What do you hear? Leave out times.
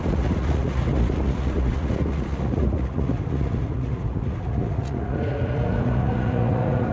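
Lincoln Mark VIII's 4.6-litre DOHC V8 running hard on a road course, its note climbing under throttle and dropping back as it lifts for corners.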